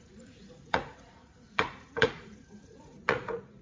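Enamel roasting dish of oven-roasted potatoes clattering on a stone countertop: five sharp knocks, each with a brief ring.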